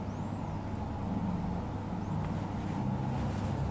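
Steady low background hum, with a few faint high chirps.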